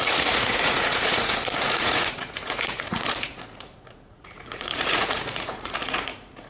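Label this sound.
plastic bag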